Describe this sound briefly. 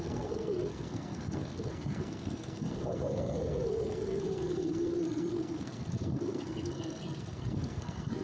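Several people talking and calling out without clear words, over a steady outdoor background noise.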